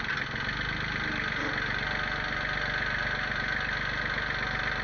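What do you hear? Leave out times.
Kubota compact tractor's diesel engine running steadily.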